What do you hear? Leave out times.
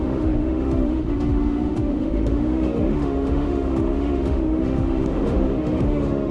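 Yamaha WR250F dirt bike's single-cylinder four-stroke engine running under way, its revs rising and falling with the throttle.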